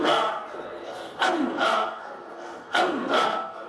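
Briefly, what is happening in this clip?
Loud rhythmic zikr chanting by a group of men, led into a microphone.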